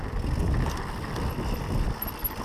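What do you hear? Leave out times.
Mountain bike riding downhill on a dirt singletrack: tyres rolling over the dirt, with the bike rattling and knocking over bumps and some wind on the microphone.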